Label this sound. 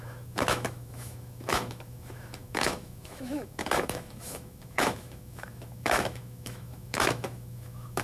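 hand claps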